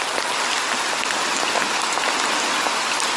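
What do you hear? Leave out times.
Steady rain falling on the water, an even hiss with scattered small drop ticks.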